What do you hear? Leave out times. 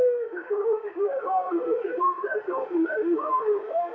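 CB radio receiver on 27.625 MHz giving out steady static hiss.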